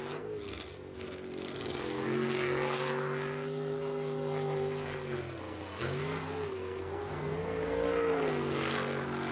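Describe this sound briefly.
Jet sprint boat's engine running hard through a race run, its pitch dipping and climbing again several times as the throttle comes off and goes back on.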